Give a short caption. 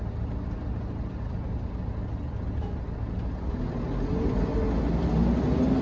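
Cabin sound of a 1998 Volvo B10BLE bus under way: its rear-mounted six-cylinder diesel and driveline hum steadily.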